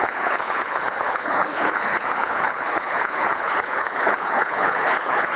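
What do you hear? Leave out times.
A brief hush.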